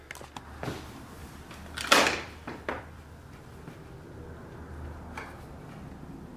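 Wooden knocks and clunks from a saddler's stitching horse as a person sits astride it and sets leather in its clamp jaws. The loudest is a single thump just under two seconds in, with a few lighter clicks before and after, over a steady low hum.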